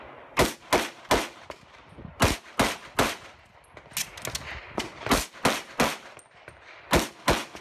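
Open Division competition pistol firing rapid shots in quick strings of about three, with short pauses between strings while the shooter moves to the next targets.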